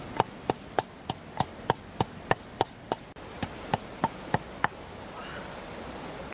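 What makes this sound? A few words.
chicks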